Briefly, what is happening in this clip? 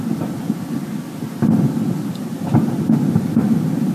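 Distant aerial fireworks going off: a dozen or so irregularly spaced, dull, muffled booms and pops.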